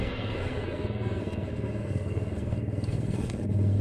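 A faint, steady low engine hum, growing a little louder near the end.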